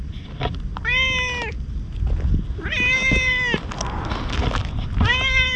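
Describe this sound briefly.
Orange tabby cat meowing repeatedly as it walks along after a person.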